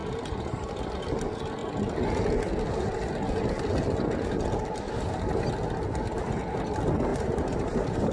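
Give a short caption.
Wind and road noise while riding a road bike on asphalt: a steady rushing noise.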